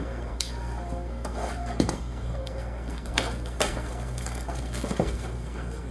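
Hands handling a shrink-wrapped Topps Chrome Baseball blaster box on a desk: about five short, sharp knocks and clicks of cardboard and plastic wrap, the loudest about three and a half seconds in and near the end.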